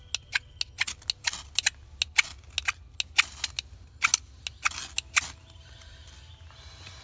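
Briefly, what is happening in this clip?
A ferrocerium fire rod being scraped hard again and again to throw sparks onto lichen tinder in a small wood-burning camp stove.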